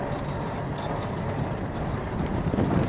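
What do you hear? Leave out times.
Rolling noise of a home-built aluminium recumbent trike being ridden, with wind buffeting the microphone in a steady, uneven rumble.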